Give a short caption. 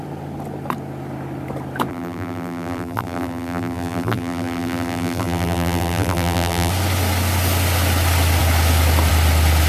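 Speedboat engine running, growing steadily louder as the boat approaches across the water.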